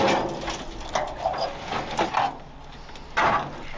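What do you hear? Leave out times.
Old rusty steel truck door being wrestled out of a scrap pile: metal scraping and clanking against scrap and a chain-link fence, with irregular knocks as it is lifted, turned and set down.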